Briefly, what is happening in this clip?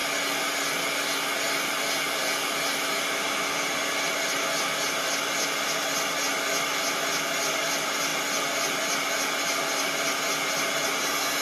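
Handheld craft heat tool switched on and blowing steadily, drying the glue on a napkin-decoupage paper tag. It makes an even whirring fan noise with a steady hum.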